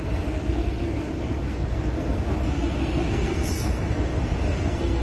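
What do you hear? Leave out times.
Freight train cars, covered hoppers and autoracks, rolling past on the rails.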